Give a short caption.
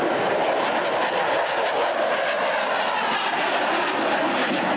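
An F-22 Raptor's twin Pratt & Whitney F119 turbofan engines, loud and continuous as the jet flies low past, with a sweeping, phasing whoosh that shifts as it passes.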